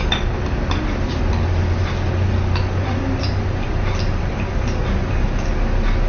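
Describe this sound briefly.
A person chewing close to the microphone.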